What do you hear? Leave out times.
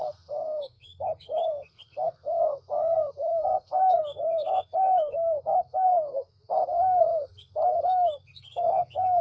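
Spotted dove cooing in a long, evenly spaced series of short coos.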